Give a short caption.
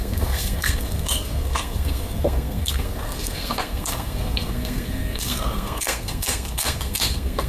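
A person chewing and eating a meal of mutton, egg and rice close to the microphone: irregular wet clicks and mouth smacks, over a steady low hum.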